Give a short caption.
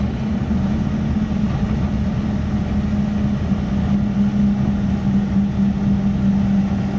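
Truck engine running steadily at cruising speed, heard from inside the cab, with a continuous low drone and road rumble.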